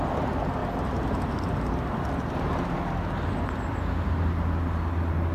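Steady low outdoor rumble that grows louder about three and a half seconds in, with one faint click just before the swell.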